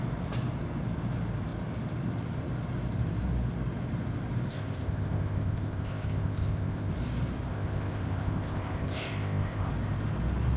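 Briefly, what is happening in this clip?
Diesel engines of Spartan Gladiator fire trucks idling with a steady low rumble, with short air-brake hisses several times.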